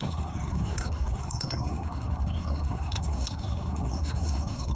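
Sharp plastic and metal clicks of pliers and injector wiring plugs being worked on the engine, a handful at irregular intervals, the loudest a quick double click about one and a half seconds in, over a low steady hum.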